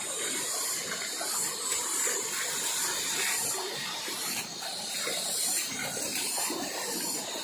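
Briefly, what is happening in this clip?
Shallow river running over stones: a steady rushing hiss.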